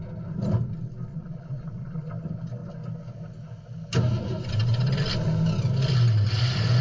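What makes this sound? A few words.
engine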